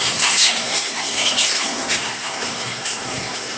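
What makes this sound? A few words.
shower water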